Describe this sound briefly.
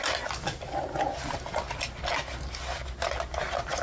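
Small cosmetic items being handled and packed into a small zip pouch: irregular rustling and crinkling with light clicks of plastic tubes and cases.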